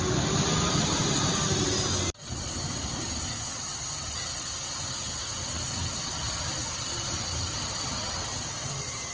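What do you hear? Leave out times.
Distant truck engine running as a loaded dump truck climbs a muddy track, a low steady rumble under a constant high hiss.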